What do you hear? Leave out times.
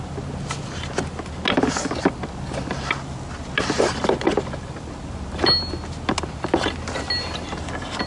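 Scattered light clicks and knocks of a new crankshaft oil seal being pressed by hand into an aluminium timing cover.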